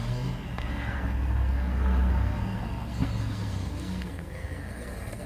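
Low engine rumble of roadworks machinery digging in the road outside, swelling a little about one and a half seconds in and easing off again.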